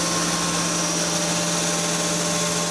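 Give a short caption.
Knuth RSM 1000 cylindrical grinder internal-grinding a bore, the workpiece turning in the chuck while the grinding spindle runs inside it. A loud, steady machine hum with several held tones under a high hiss.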